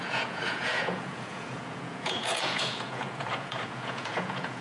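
Heinrich fixture locks being slid along their steel support rods and fitted by hand: short metal scrapes and rubbing, the loudest about two and a half seconds in, followed by a few light clicks.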